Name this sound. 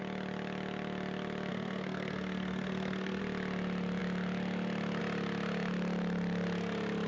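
garden tractor engine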